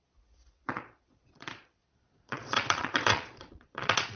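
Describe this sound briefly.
Loose Aguila .22LR cartridges clattering and clinking as they are knocked out of a plastic ammo tray onto a wooden tabletop and scooped up by hand, with the plastic tray rattling. The noise comes in several irregular bursts of many small clicks.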